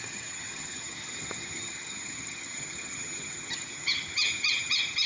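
Steady high insect buzz, then, about four seconds in, a southern lapwing starts calling: loud, harsh notes repeated about four times a second.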